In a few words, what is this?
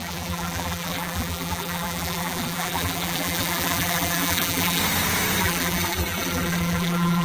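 diesel train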